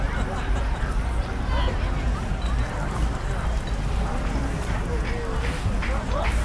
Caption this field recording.
urban gardening project called Allmende, on the former airport field. The area has grown a lot within the last years. Plants are grown in wooden boxes above the ground, because of the possibly polluted soil. On summer evenings, many people hang out here enjoying sunset. (Sony PCM D50, DPA4060)